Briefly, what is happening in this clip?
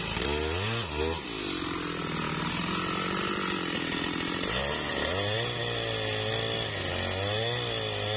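Two-stroke chainsaw cutting through a mahogany log. The engine note rises and falls over and over as it takes load in the wood and is throttled.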